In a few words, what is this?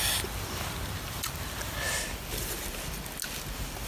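click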